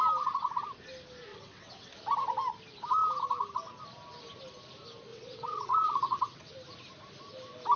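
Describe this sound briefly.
Zebra dove (perkutut) cooing.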